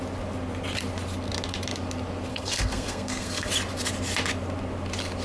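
Pages of a glossy paper product booklet being turned and handled: a series of short paper rustles and flicks, with the busiest stretch in the middle, over a steady low hum.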